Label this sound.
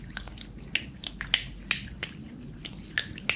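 hand cream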